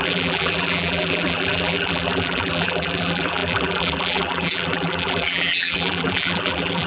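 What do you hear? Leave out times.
Flat stainless-steel spatula scraping and clinking against a tawa as a stuffed paratha is pressed and turned in oil. Short scrapes come now and then in small clusters over a steady background hum.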